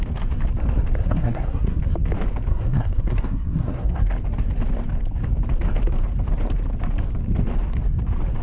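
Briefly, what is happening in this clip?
Enduro mountain bike riding fast down a dry, rocky dirt trail: heavy wind rumble on the camera's microphone, with the tyres rolling over loose dirt and stones and a constant run of knocks and rattles from the bike.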